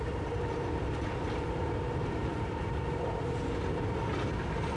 Luzhou Station, New Taipei City - Sound from construction site
Sound from construction site
Rode NT4+Zoom H4n